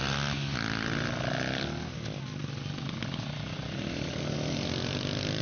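Small dirt bike engines revving as the bikes ride off across a dirt track, the engine note rising and falling with the throttle. About one and a half seconds in, the nearest bike's note thins out as it pulls away, leaving the more distant bikes running.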